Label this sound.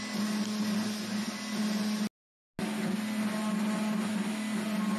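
CNC spindle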